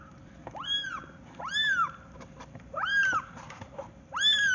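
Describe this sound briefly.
Young kitten mewing over and over.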